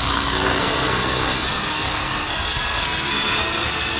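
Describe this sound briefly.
Blade Fusion 360 3S electric RC helicopter spooling up on the ground: the motor whine rises slowly in pitch as the rotor head comes up to speed.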